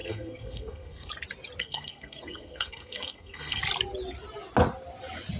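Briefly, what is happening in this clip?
Water dripping and splashing in short spells, with a few sharp knocks in between.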